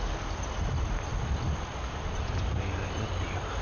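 Uneven low rumble of wind and movement noise on a walking camera's microphone, over a steady high-pitched insect drone.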